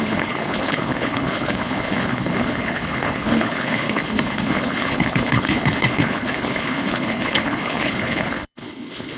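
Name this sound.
water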